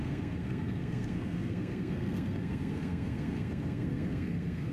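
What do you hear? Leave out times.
Steady cabin noise inside a Boeing 787-8 airliner descending toward landing: an even rush of airflow and engine noise, with a faint thin tone that comes and goes.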